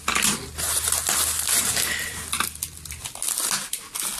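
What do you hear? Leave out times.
Plastic packing wrap (bubble wrap and foam sheet) crinkling and tearing as hands pull it apart and peel back a taped flap, in irregular crackles and rustles.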